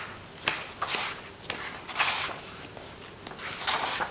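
Paper rustling as pages of a paperback book are turned by hand, in several short swishes.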